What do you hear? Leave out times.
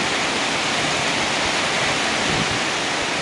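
Heavy downpour falling on a flooded concrete yard and plastic plant pots: a dense, steady rush of rain splashing on the pavement.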